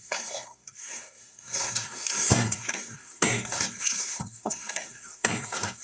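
Lee Load-Master progressive reloading press being worked by hand during a test of its primer feeder: several clusters of metallic clacks and rattles, metal on metal.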